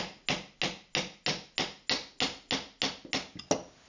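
Soft-faced mallet striking a wooden block in a steady run of light blows, about three a second, driving a Jabsco raw water pump's housing onto its shaft. The blows weaken near the end and stop.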